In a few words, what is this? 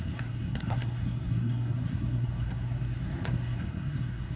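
engine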